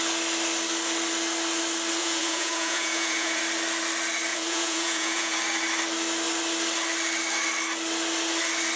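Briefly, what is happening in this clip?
Belt sander running steadily together with a shop vacuum.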